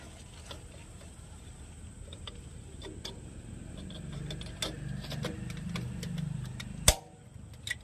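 Hands working the oil cup at the bottom of a transformer's silica gel breather: scattered small clicks and taps of plastic and metal parts, a low muffled sound from about three and a half to six and a half seconds in, then one sharp loud click and a smaller one just after.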